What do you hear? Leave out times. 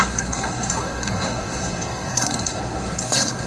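A few sharp, scattered clicks and taps over a faint steady hum.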